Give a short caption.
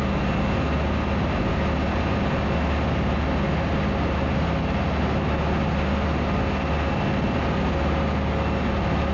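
Small shuttle boat's engines droning steadily at cruising speed, with the wake churning and rushing past the stern.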